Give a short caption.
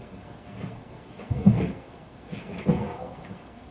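Irregular muffled thuds and bumps from the upstairs neighbours' flat, heard through the ceiling.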